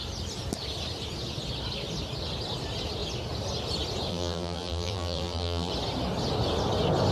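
Many birds chirping over a low rumble that grows louder toward the end, with one sharp click about half a second in.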